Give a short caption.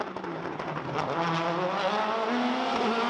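Citroën DS3 WRC rally car's 1.6-litre turbocharged four-cylinder engine at full attack, its note climbing and dropping over and over as it accelerates, shifts and brakes through corners.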